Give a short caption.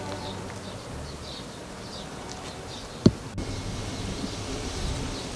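Outdoor garden ambience: small birds chirping faintly and intermittently over a low steady hum.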